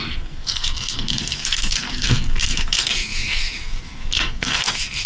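Small plastic handling noises of diamond painting: quick scratchy rustles and sharp little clicks as a wax pen picks resin drills out of a plastic tray and presses them onto an acrylic suncatcher.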